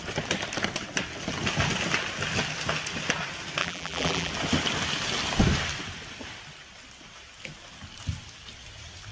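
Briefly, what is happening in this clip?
A large tree giving way and falling: wood cracking and splitting at the cut.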